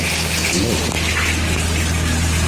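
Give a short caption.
Small children's faint high-pitched whimpers and vocal sounds over a steady low hum in a room.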